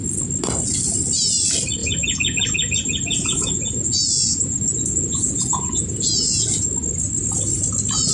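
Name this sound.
bird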